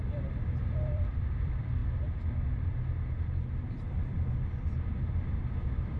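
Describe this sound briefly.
BMW 530d's straight-six turbodiesel engine and road noise heard from inside the cabin while the car is driven hard, a loud steady low drone. The engine note rises and falls a few times as the car accelerates and slows for corners.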